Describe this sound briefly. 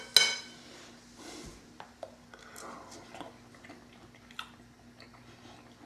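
Steel knife and fork clinking and scraping on a ceramic dinner plate while cutting a pork chop.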